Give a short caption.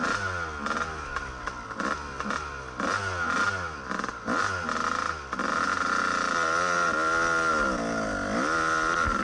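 Kawasaki KDX220 two-stroke single-cylinder dirt bike engine revving up and down over and over while riding a rough trail, its pitch rising and falling with each twist of the throttle and gear change.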